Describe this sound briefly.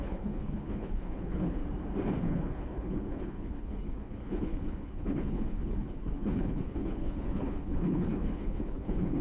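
Inside the motor car of a JR East E217-series electric train, the Mitsubishi IGBT VVVF inverter and MT68 traction motors whine in steady and gently shifting tones as the train pulls away from a platform. As it runs on, the wheels rumble and clatter over rail joints and points.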